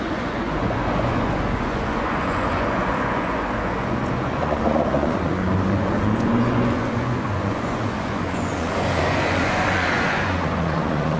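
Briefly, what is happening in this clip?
Road traffic at a city intersection: car and van engines running as vehicles pass and pull away.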